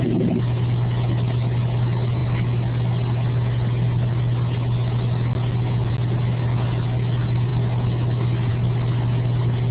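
Steady low electrical hum with faint hiss from an open microphone on a web-conference audio line; some extra noise cuts out just under half a second in.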